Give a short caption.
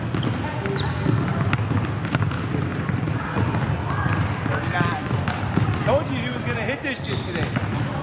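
Basketballs bouncing on a gym's hardwood floor, with indistinct voices in the background.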